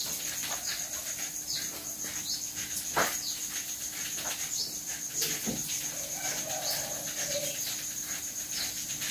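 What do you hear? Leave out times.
Mother cat licking her newborn kitten clean.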